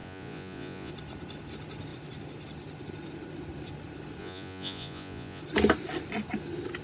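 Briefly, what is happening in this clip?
Whittling knife slicing shavings from a small wooden figure: after a quiet start, a loose run of short, crisp cuts and scrapes.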